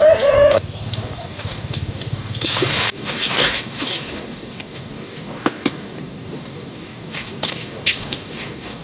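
A short, wavering pitched call opens the clip. Then come rustling of leaves and a few sharp knocks and clicks as a ripe jackfruit is handled, over a steady high insect trill.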